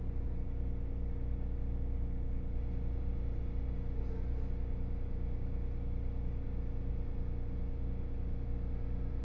Su'ao Township, Yilan County - Yilan Line
Local Train, from Xinma Station to Su'ao Station, Binaural recordings, Zoom H4n+ Soundman OKM II
Yilan County, Taiwan, 7 November